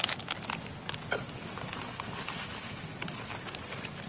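Dry cornbread mix being poured from its bag into a mixing bowl: a soft steady pattering hiss, with a few sharp clicks of the bag and bowl in the first second or so.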